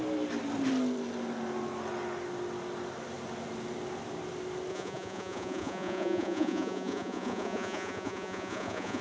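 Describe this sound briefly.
NASCAR Cup cars' V8 engines running at speed on the track, several passing one after another with the pitch falling as each goes by, over a steady drone of cars farther around the circuit. A small waterfall splashes underneath as a steady hiss.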